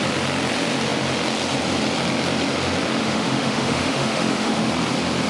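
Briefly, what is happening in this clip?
Several quarter midget race cars' small single-cylinder engines running together at racing speed, a steady dense buzzing drone with no break.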